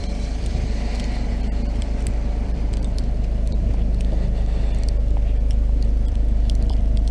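Lifted 4x4 truck's engine running steadily at low revs while crawling through snow, growing slowly louder.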